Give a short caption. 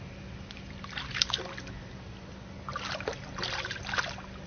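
Muddy water splashing and sloshing in irregular short bursts as hands grope and feet wade through a shallow pool, over a faint steady hum.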